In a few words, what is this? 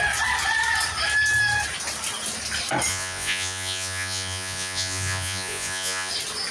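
rooster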